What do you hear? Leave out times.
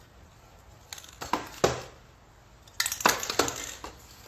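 Aerosol spray paint can sprayed in a series of short hissing bursts.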